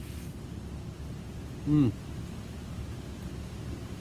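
A man's appreciative 'mmm' about two seconds in, one short hum falling in pitch, as he tastes a bite of smoked beef short rib. A steady hiss runs underneath, with a brief hiss just at the start.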